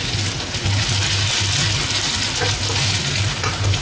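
Oatmeal-and-apple pancakes sizzling and crackling in hot vegetable oil in a frying pan, with a few sharp clicks as a plastic spatula turns them over.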